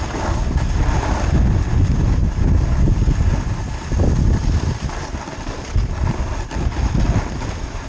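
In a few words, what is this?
wind noise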